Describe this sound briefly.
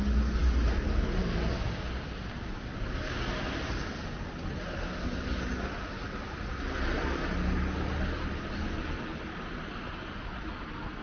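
City street traffic.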